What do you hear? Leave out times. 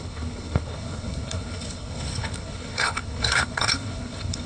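Scattered small clicks and knocks of objects being handled by hand, a few at a time.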